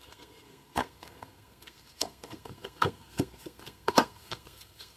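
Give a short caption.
A deck of Legends Playing Card Company Draconian Wildfire playing cards being handled in the hands, the deck split into packets. The cards give a series of irregular sharp snaps and clicks.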